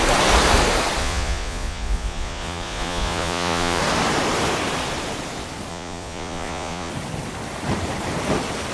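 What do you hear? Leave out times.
Sea waves breaking and washing against rocks.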